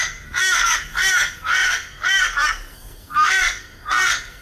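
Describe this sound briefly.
Australian crow cawing: harsh caws in quick runs of several.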